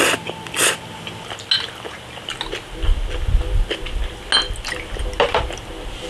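Noodles slurped off chopsticks, then soju poured from a glass bottle, with several sharp clinks of glass, one of them ringing.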